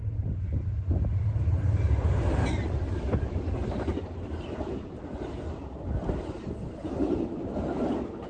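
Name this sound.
passenger train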